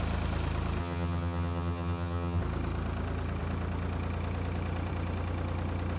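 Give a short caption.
Farm tractor engine idling steadily.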